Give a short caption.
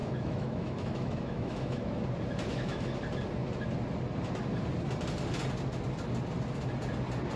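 Scania K320IA city bus on the move, heard from the front of its cabin: a steady low engine drone with road rumble and light rattles.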